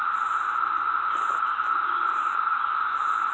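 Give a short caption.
Steady static-like hiss, even and unbroken, with fainter short high-pitched chirps coming and going irregularly.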